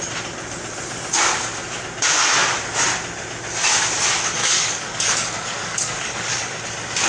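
Old corrugated iron roofing sheets clattering and scraping as they are handled and stacked, in several short loud bursts of metal noise.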